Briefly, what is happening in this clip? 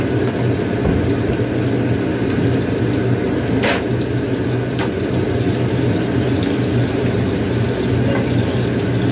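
Food cooking in a pan on the stove: a steady bubbling, sizzling hiss over a low hum.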